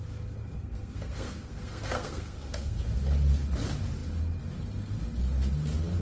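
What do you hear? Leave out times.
Thick plastic foil crinkling and rustling in irregular short crackles as a sticky chocolate biscuit mixture is pressed and spread on it by hand, over a low steady rumble.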